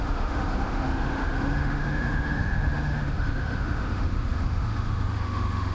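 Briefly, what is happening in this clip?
Kawasaki Ninja 250R's parallel-twin engine running as the bike rides and slows.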